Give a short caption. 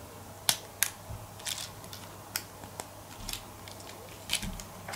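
Plastic K'nex rods and connectors clicking and knocking as the model is handled and pieces are snapped together.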